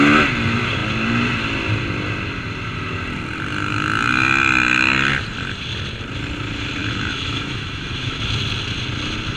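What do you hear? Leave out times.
KTM 450cc single-cylinder four-stroke dirt bike engine under way, heard through a helmet-mounted action camera.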